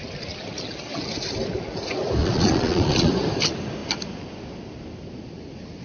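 Shallow surf washing up over a sandy beach: the wash swells about two seconds in and then eases off, with a few short sharp clicks near the middle.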